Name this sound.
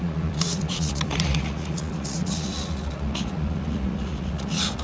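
hum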